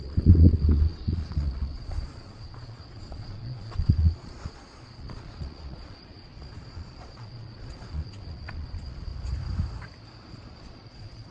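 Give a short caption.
Insects chirring steadily on one high, even note.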